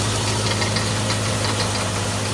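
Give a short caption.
Solar-powered electric grain thresher running steadily while threshing wheat: a strong low hum under a dense, continuous rattle of the drum and sieve.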